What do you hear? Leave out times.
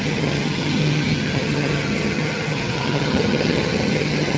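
An ED9M electric multiple unit gives a short high-pitched whistle blast.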